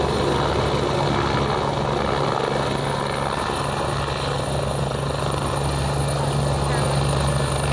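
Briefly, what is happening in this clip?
Air ambulance helicopter's rotor and turbine engine running loud and steady as it descends from a low hover and sets down on a grass field.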